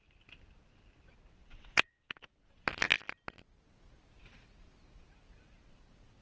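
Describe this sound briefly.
Clinking and rattling from the golden retriever puppy's collar and harness hardware jostling against the chest-mounted camera as she moves.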